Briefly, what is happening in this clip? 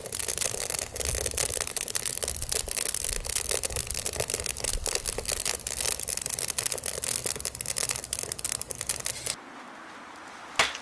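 Campfire of split kindling and dry leaves crackling and popping steadily as it catches.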